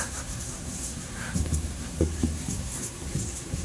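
Dry-erase marker writing on a whiteboard: a faint run of short strokes as letters and numbers are written.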